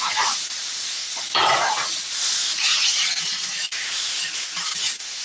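Tofu and bitter melon stir-frying in a hot oiled skillet: a steady sizzle, with a spatula scraping and stirring in the pan. One louder clatter about one and a half seconds in.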